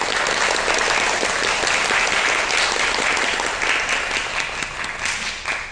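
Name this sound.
applause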